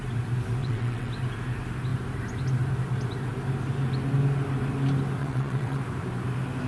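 Distant drone of a formation of three single-engine propeller aircraft flying overhead: a steady low hum that swells a little about halfway through.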